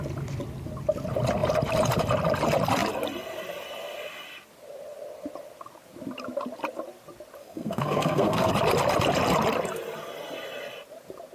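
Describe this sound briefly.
Scuba diver's exhaled air bubbling up through the water, heard underwater.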